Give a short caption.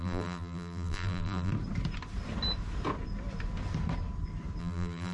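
Plastic clicks and knocks as a USB cable is plugged into the port of an EENOUR portable fridge-freezer, its panel is pressed and a battery charger is set down on its plastic lid, over a faint steady hum.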